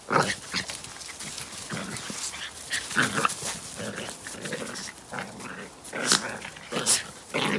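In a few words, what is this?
dog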